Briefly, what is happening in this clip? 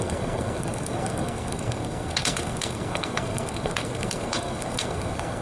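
Wood fire crackling in a fireplace: irregular sharp pops and snaps.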